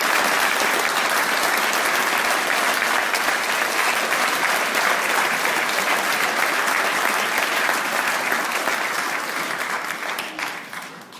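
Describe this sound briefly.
Audience applauding.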